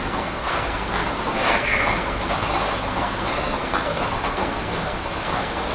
Woody House, 埔里鎮桃米里 - Rainy Day
Rainy Day, Frog chirping, Inside the restaurant